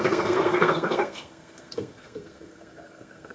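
Hookah water base bubbling as smoke is pulled through the hose, a dense gurgle lasting about a second and a half before fading to a few faint sounds.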